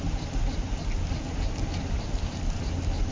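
A boat's motor running steadily, giving a low, even drone.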